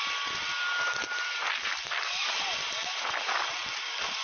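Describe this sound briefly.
Hand tools working on bare metal on the engine block and oil pan: a steady scraping hiss broken by many sharp clicks and taps.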